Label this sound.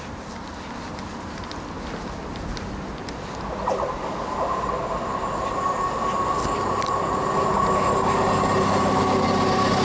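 train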